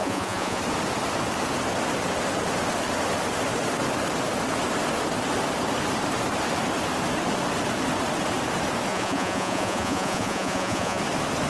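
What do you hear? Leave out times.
Water rushing steadily down a small rocky cascade in a stream channel, an even, unbroken noise.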